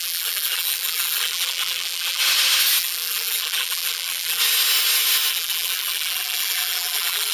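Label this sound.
angle grinder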